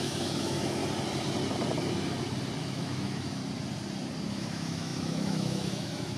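Steady background din of distant engine traffic, a low rumble that slowly shifts in pitch under an even high hiss.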